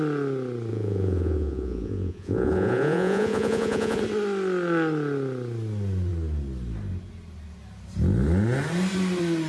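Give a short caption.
Toyota Vios four-cylinder engine free-revving through a custom valved (valvetronic) exhaust.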